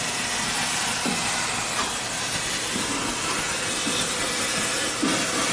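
Industrial sump vacuum running steadily, with a hiss of suction through the hose as it draws coolant and sludge out of a CNC machine's coolant tank; a couple of short knocks stand out.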